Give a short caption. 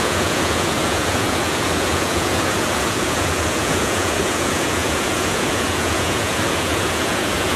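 Small waterfall on a mountain stream, the water spilling over rock ledges in several low cascades: a steady, unbroken rush of falling water.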